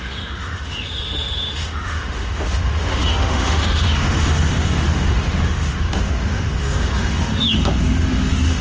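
A steady low rumble that grows louder about two and a half seconds in, with a few short, falling high chirps now and then.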